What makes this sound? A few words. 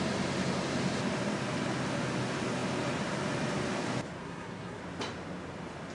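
cardboard box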